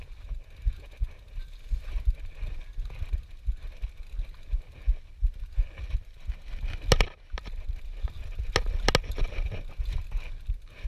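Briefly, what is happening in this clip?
Mountain bike rolling over a rough dirt trail: a steady low rumble and rattle from tyres and frame over the ground.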